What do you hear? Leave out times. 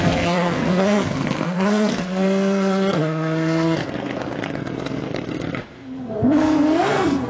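Rally car engines at full throttle on gravel stages.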